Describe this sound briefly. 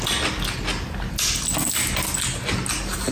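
A person chewing close to the microphone, with irregular wet smacking and clicking mouth sounds while eating curry and egg by hand.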